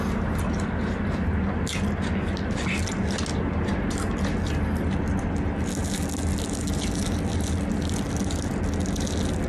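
Crunching and chewing on crispy breadcrumb-coated deep-fried chicken, with sharp crackles of the breading. About five and a half seconds in comes a denser, longer crackling as a fried drumstick is torn apart by hand. A steady low hum runs underneath.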